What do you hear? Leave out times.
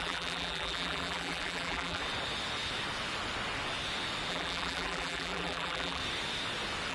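Robot-mounted orbital sander running against a car body panel: a loud, steady hiss of abrasive on the surface, with a high whine that comes and goes.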